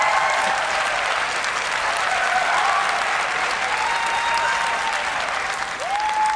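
Audience applauding, with scattered cheers and one held high call about five and a half seconds in. The applause then dies down near the end.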